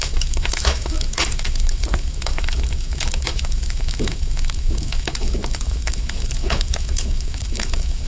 village furnace crackle firewood
In a clay stove in the village